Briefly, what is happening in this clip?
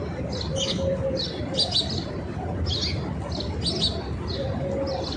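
Small birds chirping over and over in short high notes.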